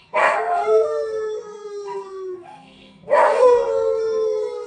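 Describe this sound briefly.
A small dog and a man howling together: four long howls, each sliding down in pitch.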